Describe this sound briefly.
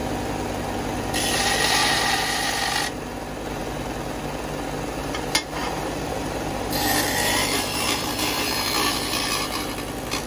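Steel piece being ground on a running WEN belt and disc sander, cleaning up the edges of a plasma-cut wrench.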